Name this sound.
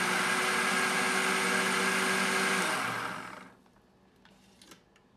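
blender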